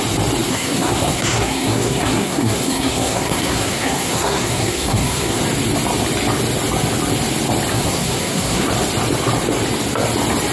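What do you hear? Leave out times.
Minced garlic sizzling steadily in hot oil in a small frying pan as it fries toward golden brown, stirred with a wooden spatula that knocks against the pan a few times.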